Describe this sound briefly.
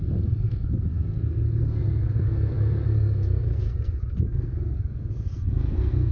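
CFMoto UForce 1000 side-by-side's V-twin engine running as it drives over rough dirt trails, with rattling from the vehicle.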